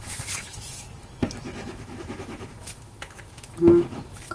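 Paper and thin cardstock rustling and scraping under the hands as a patterned paper piece is pressed and smoothed onto a card. There is a sharp tap about one and a half seconds in.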